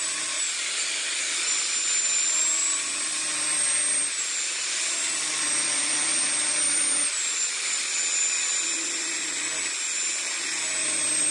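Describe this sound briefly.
Electric grinder grinding a steel bolt down to a point to make a woodworking drill bit. Its high whine runs continuously, the pitch rising and dipping repeatedly as pressure on the work is eased and applied, over a steady grinding hiss.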